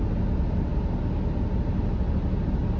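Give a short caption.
2013 Gillig BRT transit bus with a Cummins ISL9 diesel engine under way, heard from inside the cabin: a steady low engine and road rumble with faint whining tones that rise and fall in pitch.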